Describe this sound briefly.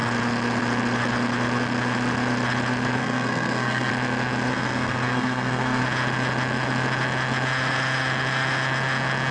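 Motorcycle engine running steadily at highway cruising speed under a constant hiss of wind noise.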